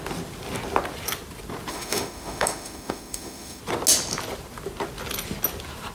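Straps and buckles on a roll-up rescue stretcher being handled and pulled tight: faint rustling with scattered clicks, the sharpest about four seconds in.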